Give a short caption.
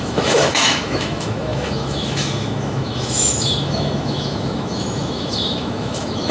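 Lacrosse shots from a newly strung stick.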